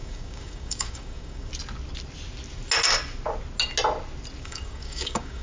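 A person eating from bowls with chopsticks: faint chewing and small clicks, then a few louder short sharp sounds from about two and a half seconds in.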